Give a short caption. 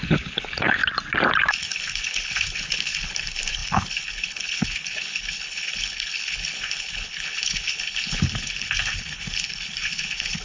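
Underwater sea noise picked up by a camera in a waterproof housing.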